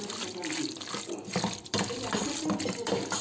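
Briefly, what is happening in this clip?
Wooden spoon stirring saucy fettuccine in a pot: wet, squelching mixing with frequent scrapes and knocks of the spoon against the pot.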